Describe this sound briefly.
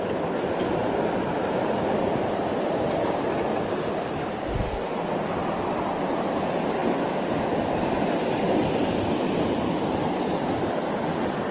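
Fast river current rushing over a rock bar.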